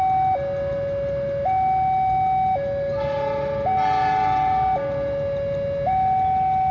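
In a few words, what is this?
crossing alarm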